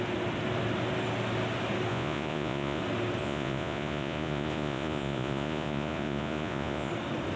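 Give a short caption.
A vehicle's engine running steadily along a rough dirt road, with a constant hum over tyre and road noise.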